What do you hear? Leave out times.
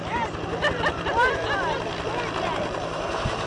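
Bell AH-1 Cobra helicopter flying low overhead, its rotor chopping steadily throughout.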